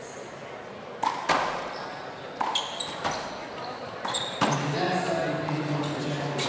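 A handball smacked by hand against the front wall and bouncing on a wooden court floor during a rally: about eight sharp smacks at uneven gaps, the loudest about one and a half seconds in, each echoing briefly in a large hall.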